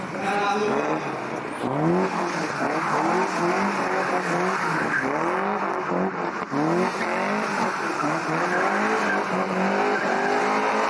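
BMW 02-series four-cylinder engine revving up and down over and over as the rear-wheel-drive car drifts in tight circles, each rev a quick rise in pitch, with the tyres skidding and squealing on the asphalt.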